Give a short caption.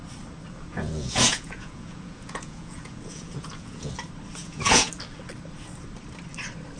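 A pit bull and a miniature pinscher play-fighting.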